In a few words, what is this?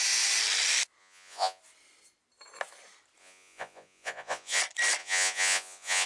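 angle grinder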